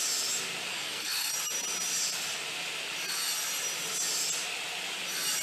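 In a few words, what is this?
circular saw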